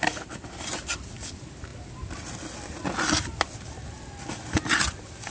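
A plastic measuring cup scraping and scooping dry wood ash in a plastic bucket, heard as a handful of short, scattered rustling scrapes.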